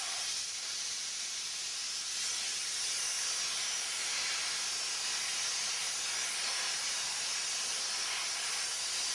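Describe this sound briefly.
Weidner dry steam cleaner's lance blowing a continuous jet of steam against a forklift's wheel and tyre.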